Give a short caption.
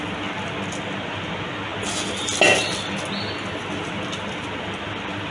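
Kitchenware knocking.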